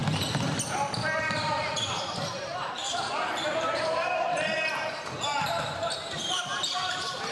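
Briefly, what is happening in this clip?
Indoor basketball game: players and onlookers shouting and calling out, with a basketball bouncing on the hardwood court, echoing in a large gym hall.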